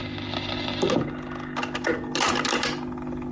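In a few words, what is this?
record player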